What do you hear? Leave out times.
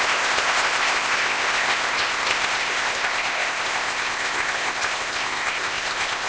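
Live concert audience applauding.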